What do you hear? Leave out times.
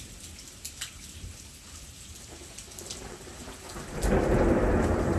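Thunder rumbling over steady rain.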